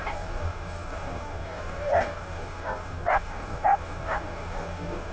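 A dog barking, four short barks spread over a couple of seconds starting about two seconds in, with a few fainter whining calls before them. Under it runs a steady low rumble of wind on the microphone.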